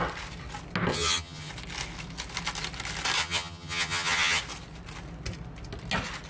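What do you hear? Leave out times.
Kitchen knife shredding a head of cabbage on a wooden cutting board.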